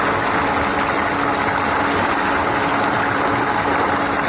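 Water gushing steadily from a pipe into a concrete tubewell tank and churning the surface, over a steady low machine hum.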